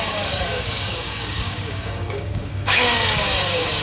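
Small electric power tool plugged into a step-down transformer's 100 V outlets to show they give power, its motor whine falling as it coasts down. About three seconds in it is switched on again, comes up to speed at once and starts winding down.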